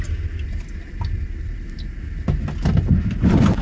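Clatter of cooking pots and utensils being handled, over a low steady rumble. The light knocks come thicker from about halfway through.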